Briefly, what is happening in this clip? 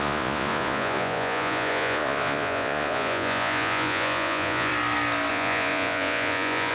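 Drag racing car's engine held at high revs through a burnout, with tires spinning on the pavement.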